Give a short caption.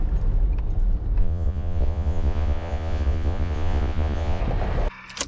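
Ute driving along a road: steady engine and tyre noise.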